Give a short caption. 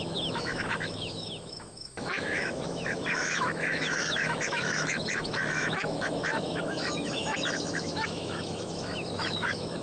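Small flock of domestic ducks quacking: a busy, overlapping run of short calls.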